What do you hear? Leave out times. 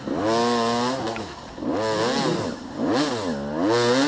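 Dirt bike engines revving, the pitch climbing and dropping again and again, with a few sharp knocks and clatter.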